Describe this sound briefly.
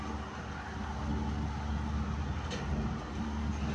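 Steady road and engine noise heard inside a vehicle's cabin moving at highway speed, a constant low hum with tyre noise over it.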